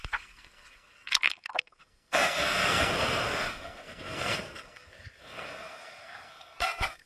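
Water sloshing and gurgling around a waterproof action camera as it is dipped below the surface in shallow water, with a loud rush of water about two and a half seconds in lasting about a second. Scattered knocks and splashes from the camera bumping and breaking the surface come near the start and again near the end.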